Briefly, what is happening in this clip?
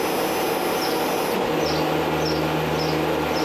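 Elegoo OrangeStorm Giga 3D printer running its automatic bed-levelling routine.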